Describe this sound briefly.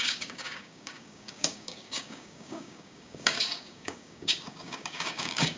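A kitten playing with its claws against fabric and a wooden floor: scattered scratching, rustling and light clicks.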